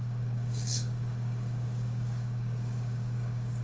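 Close-miked comb and scissors handling, with one brief hissy scrape about a second in and a few faint light flicks after it. A steady low electrical hum runs underneath.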